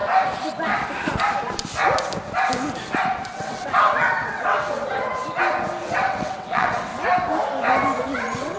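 A chorus of many sled dogs barking, yipping and howling over one another without a break.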